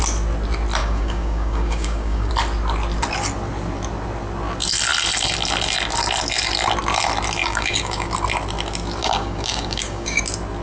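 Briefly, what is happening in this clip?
Kitchen prep at a glass mixing bowl: a spoon scraping and clicking against the glass while coconut milk powder is stirred, in a run of sharp clicks and scrapes.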